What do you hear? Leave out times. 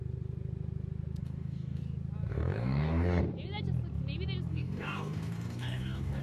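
Road traffic: a steady low engine hum.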